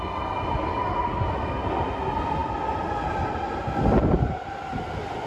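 Subway train pulling into an underground platform. Its running whine falls slowly in pitch as it slows, and there is a loud rush of noise about three and a half seconds in.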